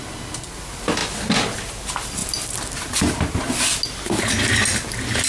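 Scattered light knocks and clicks of objects being handled, about half a dozen, the loudest about one and two and a half seconds in.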